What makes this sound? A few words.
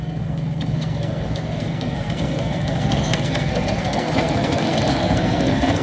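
steam locomotive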